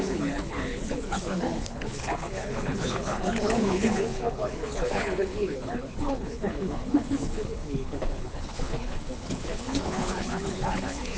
Soundscapes > Indoors
Audience taking seats before a theatre performance
Audience talking while taking their seats before a theatre performance. Indoors small venue. This a Greek audience but what they saying is hardly understandable. Its very difficult (and highly improble) to understand what they are saying even if you are a native speaker of Greek. So, this is very useful for use as a small crowd of any language. Recorded with a Tascam DR-05X portable mini recorder.
Audience, crowd, people, small-crowd, talking, voices